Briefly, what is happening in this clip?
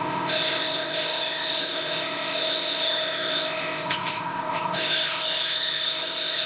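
Table saw of a combination woodworking machine running with a steady motor whine while boards are ripped lengthwise. Each cut adds a hissing rasp of the blade through the wood, and there are several cuts with short lulls between them. The whine sags slightly in pitch when the blade is under load.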